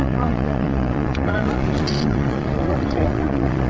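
Outdoor street ambience: a steady low rumble of traffic with faint, indistinct voices of people around.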